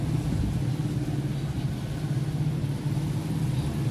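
A steady engine hum, like a motor idling, over an even hiss.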